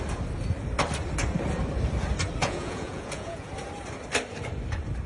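Low wind rumble on the microphone, with faint voices and several sharp clicks, the loudest about four seconds in.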